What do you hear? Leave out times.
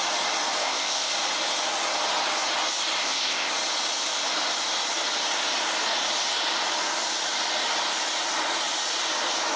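Turboprop engines of a Dornier Do 228 running steadily, an even high whine over rushing noise.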